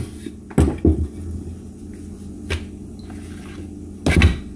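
A wooden rolling pin knocking and tapping on a stone counter as flour tortilla dough is rolled out, with the loudest double knock a little over four seconds in. A faint steady low hum runs underneath.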